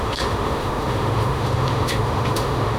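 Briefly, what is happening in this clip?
Close-miked eating of lobster: chewing and mouth sounds with scattered sharp clicks.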